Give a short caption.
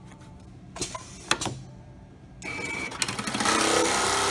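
Programmable pattern sewing machine running a cycle.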